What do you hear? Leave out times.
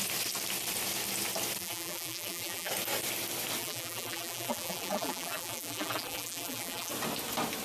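Floured chicken thigh pieces sizzling and crackling in hot vegetable oil in a frying pan as they are laid in one by one, the sizzle growing fuller as the pan fills. A few sharp clicks come through along the way.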